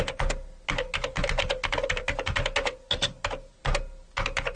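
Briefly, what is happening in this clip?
Typing on a computer keyboard: fast runs of keystrokes broken by short pauses, with a few heavier single key strikes, over a faint steady hum.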